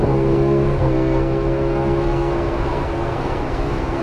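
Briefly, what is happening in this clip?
BMW M 1000 R's inline-four through an Arrow titanium exhaust, cruising at steady revs, with wind rush.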